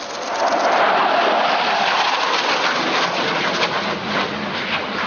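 F-35B Lightning II's single F135 turbofan engine at high power as the jet flies past in a hard, tight turn. The jet noise swells sharply about a second in, then holds loud with a ragged crackle.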